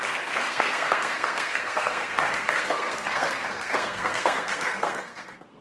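Audience applauding, many hands clapping, dying away about five seconds in.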